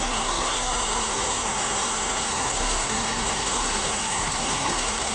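Xiaomi Roborock robot vacuum running, its motors and gears whirring steadily with a faint rapid ticking as it turns on a hard wooden floor.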